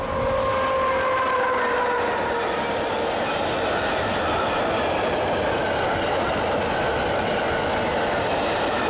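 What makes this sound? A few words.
freight train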